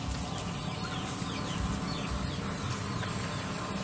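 Chickens calling: a run of short, high, falling peeps through the middle, over a steady low rumble.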